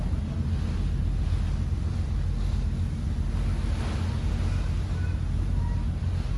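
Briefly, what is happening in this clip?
Steady wind rumbling on the microphone over the rush of sea water from aboard a boat out at sea.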